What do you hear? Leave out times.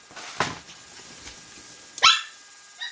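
Seven-week-old puppies barking and yipping as they play-fight: a handful of short, separate barks.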